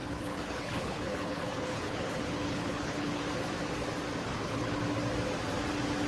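Steady hum of a stopped light-rail train's air conditioning and onboard equipment, with a low tone in it that strengthens and fades a few times.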